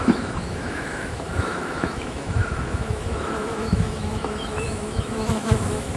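Insects buzzing steadily, with a soft chirp repeating about every three-quarters of a second.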